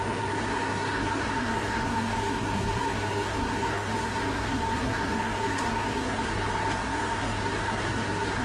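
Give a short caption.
Refrigerant recovery machine running steadily, a constant hum with a steady whining tone, pulling liquid refrigerant from the chiller's receiver into a recovery tank.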